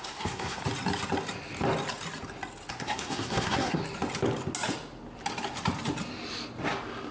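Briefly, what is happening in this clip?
Wire whisk beating flour, spice and water into a batter in a stainless steel bowl as water is poured in from a jug: a steady run of clinks and scrapes of the wires against the metal, with three louder knocks.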